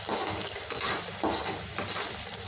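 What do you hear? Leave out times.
Puris deep-frying in hot oil in an iron kadhai: a steady high sizzle with crackles.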